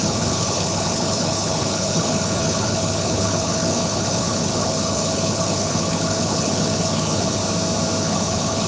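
Steady electrical hum with an even hiss, a constant room tone with no distinct events.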